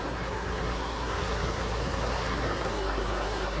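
Vanguard engine driving a high-pressure sewer-jetter pump, running steadily while water jets from the hose nozzle. About three seconds in the engine note changes as the rpm is lowered, bringing the water pressure down.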